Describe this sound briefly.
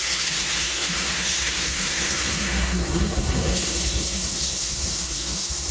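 Steam locomotive No. 3 "Fred Gurley", a 2-4-4T tank engine, hissing steam steadily as it moves off.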